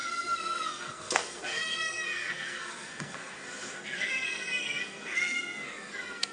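A string of about four long, drawn-out cat meows, each one rising and then falling in pitch. A sharp click comes about one and a half seconds in.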